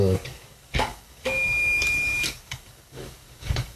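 A short voiced grunt trails off at the start, then a hand-held manual can opener clicks sharply a few times as it is worked on a dough can. About halfway through, a steady high-pitched tone lasts about a second.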